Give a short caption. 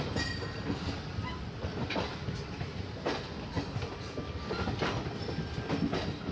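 Passenger train coach running at speed through a station yard.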